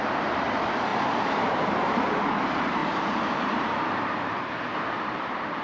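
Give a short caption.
Road traffic: cars driving past on a street, a steady hiss of tyres and engines that swells and fades as each vehicle goes by.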